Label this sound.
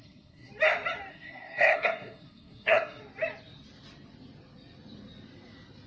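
dog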